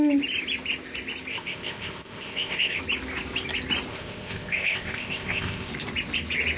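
A brood of ducklings peeping nonstop, many short high cheeps overlapping from the whole flock.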